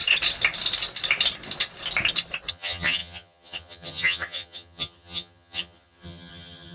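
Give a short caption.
Hot oil sizzling and crackling around a panko-breaded burger patty as it shallow-fries.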